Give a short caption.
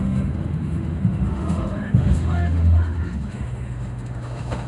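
A few sharp knocks of metal aerosol spray cans being picked up and set down on a table, over a steady low rumble and distant voices.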